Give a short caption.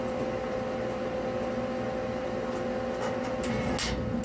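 Workshop work on a mower's sheet-metal panel: scattered clicks and knocks, and four short, loud rushing blasts of noise, over a steady hum.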